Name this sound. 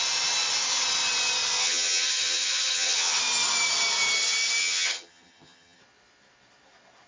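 drill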